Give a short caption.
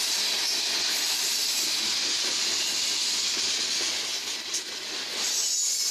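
Loaded crude-oil tank cars of a freight train rolling past close by. Steel wheels clatter steadily on the rail, with a high hiss of wheel on rail and the repeated pounding of flat spots worn into some of the wheels.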